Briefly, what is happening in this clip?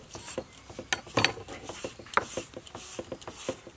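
A large kitchen knife cutting limes into wedges on a wooden cutting board: a steady run of short chops and scrapes of the blade against the wood, with a few louder knocks.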